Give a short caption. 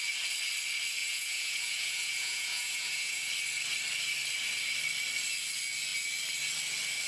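Steady high whine and hiss of an angle grinder working a bronze propeller blade, mixed with the hiss of a gas cutting torch flame.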